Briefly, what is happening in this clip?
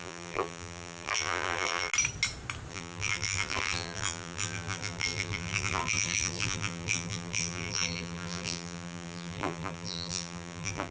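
Metal ladle clinking and scraping against small ceramic bowls as egg mixture is spooned into them, with irregular taps throughout.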